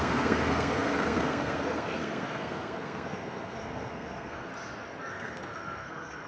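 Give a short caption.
Motor noise of something passing by.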